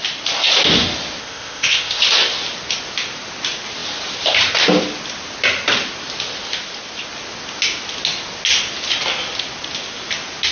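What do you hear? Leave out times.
Irregular taps and clicks of a pair of metal crutches and a person's footsteps on a hard floor, as someone walks slowly on crutches.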